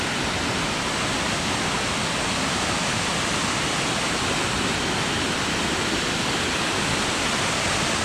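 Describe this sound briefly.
Rushing creek rapids: a steady rush of white water that grows gradually louder as the rapids come closer.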